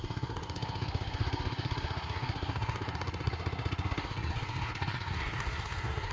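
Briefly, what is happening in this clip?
Motor Sich walk-behind tractor's engine running steadily under load as it pulls a plow through the soil.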